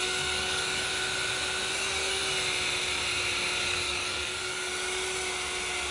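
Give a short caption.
Corded electric drill spinning an abrasive buffing wheel against the rubber of a large mining dump-truck tyre: a steady motor whine with the scrape of rubber being ground down around the damaged spot for repair.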